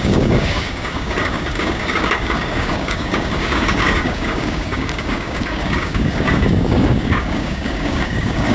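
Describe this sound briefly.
110 HP Case steam traction engine driving past, a steady mechanical clatter of its gearing and big steel wheels with many small knocks, and a thin steady high tone running through it.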